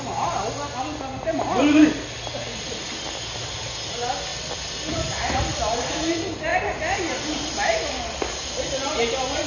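Workers' voices talking and calling out, loudest about one and a half seconds in, over a steady high hiss.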